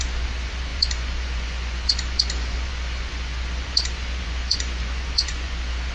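Computer mouse clicking, about seven faint single clicks at irregular intervals, as keys of an on-screen TI-84 Plus calculator emulator are pressed one by one.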